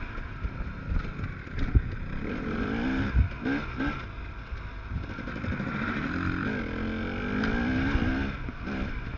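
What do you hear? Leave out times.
Dirt bike engine heard from the bike itself, revving up and down over and over as the rider works the throttle on a rough trail, with knocks and rattles from the bumps.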